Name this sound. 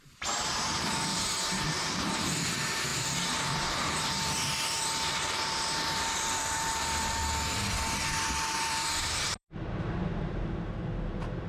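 vacuum cleaner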